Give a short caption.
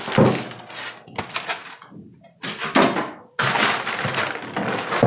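Polystyrene foam packing blocks being pulled off a plastic-wrapped room heater: stretches of foam rubbing and plastic rustling.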